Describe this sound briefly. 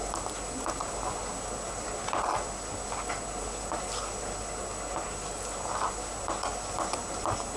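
Kitchen knife dicing mozzarella on a plastic cutting board.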